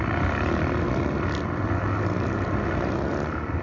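Several motorcycle engines running together in a steady drone as a group of display riders crosses the arena at speed.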